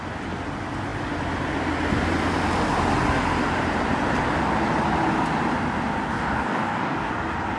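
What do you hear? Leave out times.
Road traffic.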